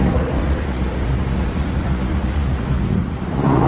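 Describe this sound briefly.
Street traffic: engines of passing cars and vans running steadily.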